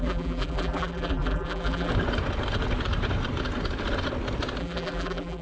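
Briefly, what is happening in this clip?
Mountain bike riding over rough trail: wind rushing on the microphone with a constant rattle and clatter from the bike and tyres.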